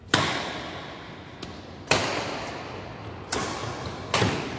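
Badminton rackets striking a shuttlecock during a rally, four sharp hits with the last two close together, each echoing through a large hall.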